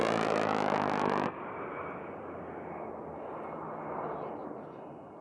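A-10 Thunderbolt II's 30 mm GAU-8 Avenger seven-barrel rotary cannon firing, a loud, low, buzzing 'brrrt' that cuts off suddenly about a second in. After it comes the steady rush of the jet's twin TF34 turbofan engines as it flies past.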